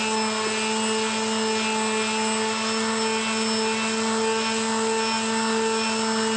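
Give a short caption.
Makita electric palm sander running steadily with a high, even motor hum, its pad pressed on wooden stair treads and sanding off the old finish.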